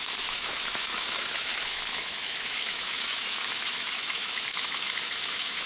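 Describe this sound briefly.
Plastic food packet being handled with small crinkles and clicks.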